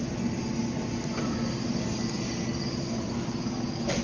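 Steady mechanical hum with a low droning tone, and a few sharp knocks near the end.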